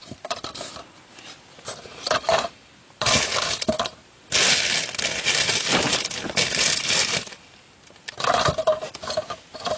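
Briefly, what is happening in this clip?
Paper cups being handled: picked up, pulled apart and set down.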